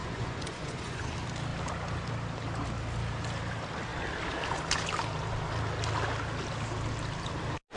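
Steady rush of a fast-flowing river, with a low rumble underneath and a few faint clicks of handling. The sound cuts out for an instant near the end.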